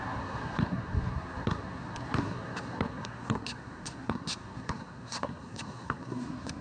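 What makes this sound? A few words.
basketball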